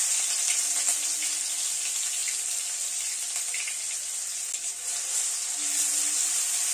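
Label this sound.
frying onions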